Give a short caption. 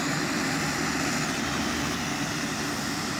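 Engines of a twin-engine turboprop airliner running, a loud steady sound that holds even throughout.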